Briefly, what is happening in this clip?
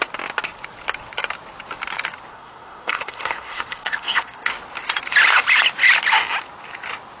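Sneaker sole pressing down on a model Ferrari toy car, the car's body and parts creaking and cracking under the weight in scattered sharp clicks.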